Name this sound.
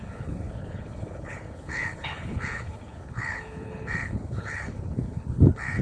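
bird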